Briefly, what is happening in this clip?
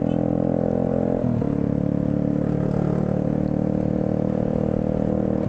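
Motorcycle engine running under way, heard from the rider's seat, its pitch rising and falling several times with the throttle.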